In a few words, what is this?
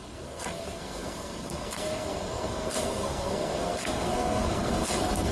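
clicks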